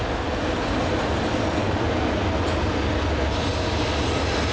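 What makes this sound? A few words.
freight train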